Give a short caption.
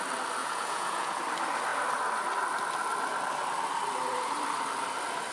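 Model railway diesel locomotive hauling a train of coaches along the layout.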